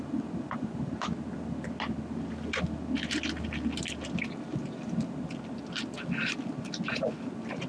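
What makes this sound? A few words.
clicks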